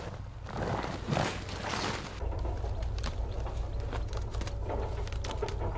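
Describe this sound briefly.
Fresh tea shoots being snapped off the bushes by hand, with the leaves rustling: many short, crisp snaps at irregular intervals.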